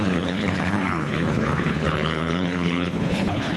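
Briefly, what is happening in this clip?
Several motocross dirt bike engines revving up and down at once, their pitches overlapping and rising and falling continuously.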